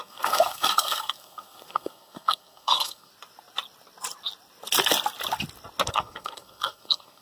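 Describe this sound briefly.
Splashing in shallow water as a freshly caught piau cabeça-gorda is grabbed by hand and lifted out dripping.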